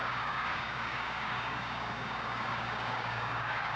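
Steady rushing background noise with a constant low hum underneath, swelling slightly twice.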